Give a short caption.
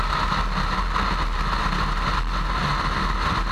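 Motorcycle riding at road speed, heard from an on-board camera: a steady engine note that rises and falls slightly, mixed with continuous wind and road noise.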